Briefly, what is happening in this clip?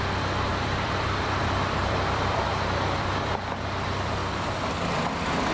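Steady drone of construction machinery engines running, with a low, even hum beneath a noisy rush.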